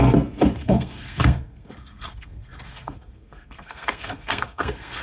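Paper pages and card being handled and laid down on a tabletop: a run of sharp taps and knocks in the first second and a half, then a few lighter taps near the end.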